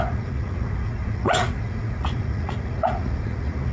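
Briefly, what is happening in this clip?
Small dog barking softly in her sleep while dreaming: about six short, muffled woofs.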